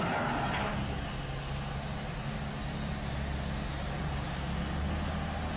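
Diesel engine of a Yonggong scrap-handling excavator running steadily with a low hum. During the first second, a rough clattering noise from the grapple working scrap steel plays over it and then stops suddenly.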